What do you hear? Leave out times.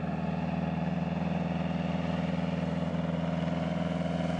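Single-engine light plane's propeller engine running steadily and loudly.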